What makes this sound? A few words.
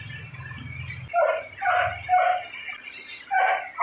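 dog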